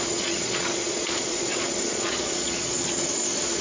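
Potato sticks deep-frying in a wok of hot oil: a steady sizzling hiss with faint scattered pops.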